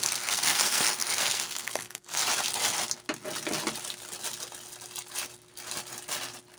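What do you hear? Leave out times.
Clear plastic snack wrappers crinkling as a big bag of cracker packs is opened and the small packets are pulled out and handled.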